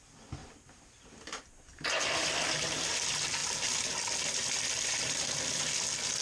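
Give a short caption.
A couple of faint knocks.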